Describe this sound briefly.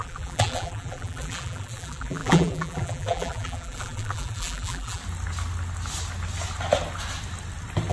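Wooden spatula stirring a minced-meat tomato sauce in a metal wok, with irregular scrapes and knocks against the pan.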